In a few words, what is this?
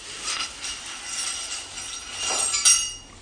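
cutlery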